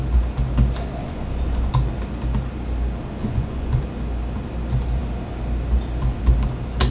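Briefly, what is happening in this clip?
Typing on a computer keyboard.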